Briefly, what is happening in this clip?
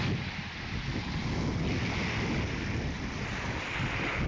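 Strong wind buffeting the microphone with a deep rumble, over small waves washing up and hissing back on a pebble shore in repeated surges.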